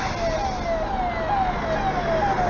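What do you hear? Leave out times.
Siren on an army convoy vehicle sounding a fast repeating wail.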